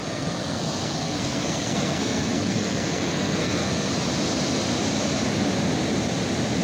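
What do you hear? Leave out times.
PKP Intercity EP09 electric locomotive passing close by on the platform track.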